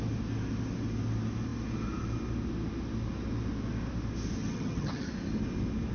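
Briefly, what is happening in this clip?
Osaka Metro subway train at a station platform, running with a constant low rumble.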